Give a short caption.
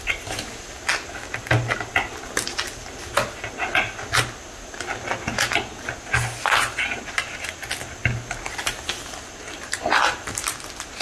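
Soft, irregular rustling and crinkling of plastic binder sleeves and photocards being handled and slid in and out of the pockets, with scattered small clicks and taps.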